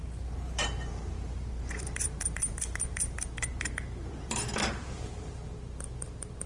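Small, sharp, glassy clinks and ticks. There is a single click about half a second in, then a quick run of about ten, a louder clatter around the middle, and a fainter run of lighter ticks after it.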